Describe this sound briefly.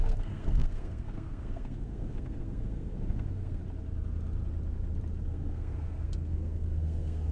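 Truck cab while driving: steady low engine and road rumble.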